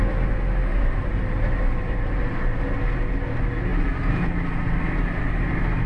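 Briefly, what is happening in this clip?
Massey Ferguson 6499 tractor's six-cylinder diesel engine running steadily, heard from inside the cab, with a faint whine that drifts slowly in pitch.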